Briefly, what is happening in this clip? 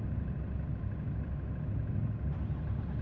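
An engine idling steadily, a low, even hum with no change in speed.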